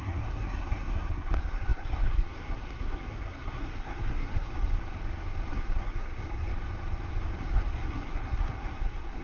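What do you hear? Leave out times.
Single-cylinder dual-sport motorcycle running along a gravel dirt road, its engine note under heavy low wind rumble on the bike-mounted microphone.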